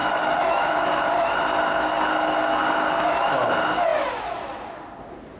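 Koowheel D3M electric skateboard's dual hub motors spinning the wheels up in the air: a whine rises quickly, holds steady for about four seconds, then falls in pitch and fades out as the wheels coast down.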